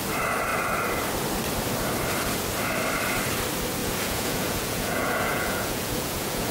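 Slow breathing of a man lying deeply relaxed under hypnosis: three breaths about two and a half seconds apart, over faint room hiss.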